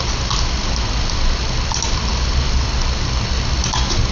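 A few sharp computer mouse clicks, about three spread over four seconds, over a faint steady low hum.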